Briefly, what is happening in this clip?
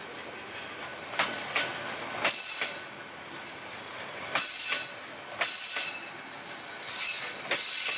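Diesel locomotive of a passenger train approaching and passing close by: its engine grows steadily louder.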